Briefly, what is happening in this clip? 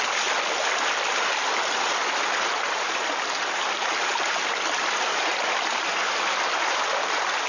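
Rippling, trickling water: a steady, even wash with small splashes and ticks scattered through it.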